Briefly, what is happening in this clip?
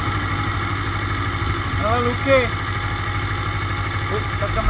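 Steady low hum of a motorcycle engine idling, with faint voices talking in the background.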